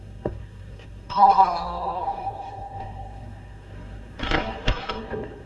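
Two-note electric doorbell chime, a higher and a lower note struck almost together, the lower one ringing on for about three seconds. Then a short clatter of knocks and rattles at the door.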